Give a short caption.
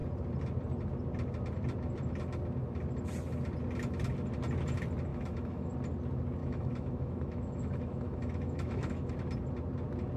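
Steady drone of a heavy truck rolling at highway speed, heard from inside the cab: engine hum and road noise, with a few small rattles and clicks.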